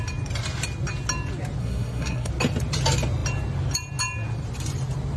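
Chopsticks and a ladle clinking repeatedly against porcelain bowls and an aluminium pot as bowls of noodles are dished up. Short ringing clinks come at irregular moments over a steady low rumble.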